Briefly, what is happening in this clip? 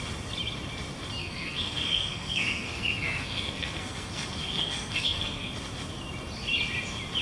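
Woodland songbirds singing, a dense run of quick chirping phrases that keeps coming and going, over a low outdoor hiss, with a few faint clicks.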